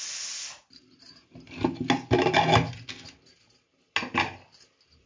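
A pressure cooker hissing steam stops abruptly, then metal rattles and scrapes as its lid is worked open, with a second short clatter near the end.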